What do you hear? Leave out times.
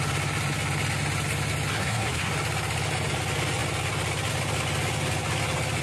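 Band sawmill's motor and belt drive running steadily with a loud, even low hum, idling between cuts.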